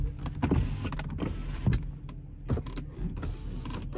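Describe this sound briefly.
Porsche Cayenne's electric side window motor running as the glass lowers, over a steady low hum, with a few sharp clicks and knocks.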